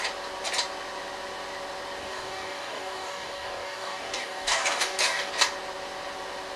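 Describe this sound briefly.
Slide projector running.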